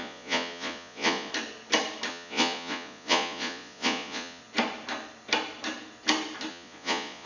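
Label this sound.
shop press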